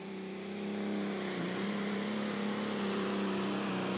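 Pulling tractor's diesel engine running flat out under load as it drags the weight sled down the track: a loud, steady drone that swells about a second in and then holds.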